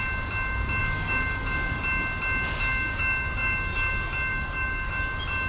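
Grade-crossing warning bell starting up and ringing steadily with rapid repeated strikes, the signal that a train is approaching the crossing. A steady low rumble lies underneath.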